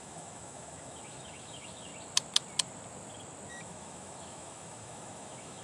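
Three sharp clicks in quick succession about two seconds in, from the rotary selector dial of a clamp multimeter being turned to the DC volts setting. A steady high-pitched whine runs underneath.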